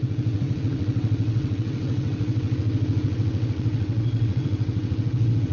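A 150cc sport ATV's engine idling steadily at an even, unchanging speed.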